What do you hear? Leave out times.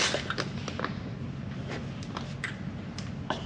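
Claw hammer tapping an Allen key used as a punch to drive the pad retaining pin out of a Dodge Charger Hellcat's four-piston rear brake caliper.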